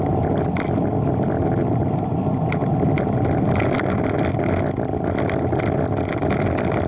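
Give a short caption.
Steady running noise of a vehicle cruising along a road, heard from a camera mounted on it: a constant low engine hum under road and wind noise, with frequent light clicks or rattles.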